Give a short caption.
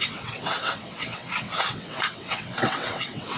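Sheets of white paper being handled and shifted on a craft mat: faint rustling with scattered light taps and clicks.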